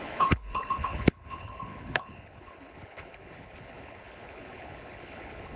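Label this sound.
rock hammer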